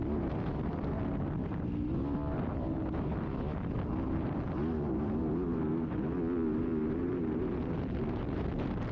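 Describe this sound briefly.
Yamaha YZ250F's four-stroke single-cylinder engine being ridden hard, its pitch repeatedly rising and falling as the throttle is opened and closed through the corners and gears.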